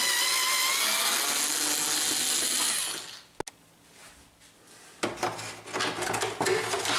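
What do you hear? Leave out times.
Small cordless electric screwdriver whining in several long runs as it backs out the screws holding a laser printer's scanner glass, its pitch shifting as the load on the screw changes.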